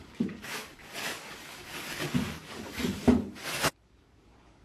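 Plastic grocery bags and packaging rustling and knocking as groceries are unpacked from a shopping bag, cutting off suddenly about four seconds in to a much quieter room.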